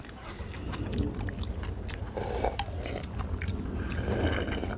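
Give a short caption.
Several people eating galbitang (Korean beef short rib soup): slurping broth and noodles and chewing, with spoons and chopsticks clicking against earthenware pots, over a steady low rumble.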